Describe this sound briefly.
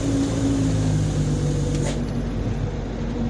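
A truck's engine heard from inside the cab while driving. Its note rises and falls with the throttle.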